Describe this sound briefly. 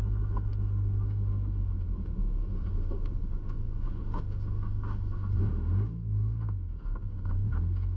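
Mazda MX-5's 1.8-litre four-cylinder engine heard from inside the cabin, its revs rising and falling repeatedly as the car is driven in drifts.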